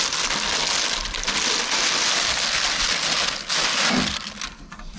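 Crinkling and rustling of packaging being handled, a dense crackly noise that dies down about four seconds in.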